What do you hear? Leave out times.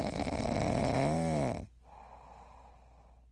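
French bulldog snoring in its sleep.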